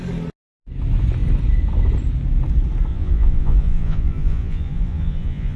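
Road traffic and the car's own engine and tyre rumble, heard from inside a moving car, with a brief cut to silence about half a second in.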